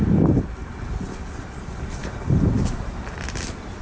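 Wind buffeting the microphone in two low rumbling gusts, one at the start and one a little over halfway through.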